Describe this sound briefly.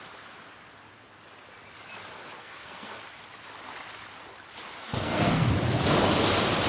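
Sportfishing boat's engines running with the propellers churning water at the stern, a steady low hum under the rush of water.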